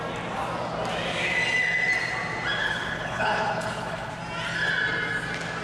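Badminton shoes squeaking on the court floor: several sharp, high-pitched squeaks, each under a second long, as players push off and stop.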